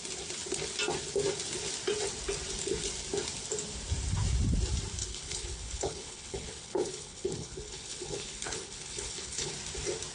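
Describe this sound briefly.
Chopped garlic sizzling as it fries in olive oil in a pan, being browned to light brown. It is stirred, with frequent sharp clicks of the utensil against the pan.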